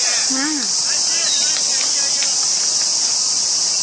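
A loud, steady, high-pitched chorus of insects, with shouting voices across the field and a couple of short sharp knocks about two seconds in.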